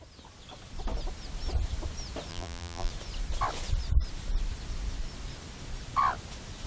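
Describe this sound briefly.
Chickens clucking a few short times, over a chick's fast, high, repeated peeping. A few low thumps and rumble underneath.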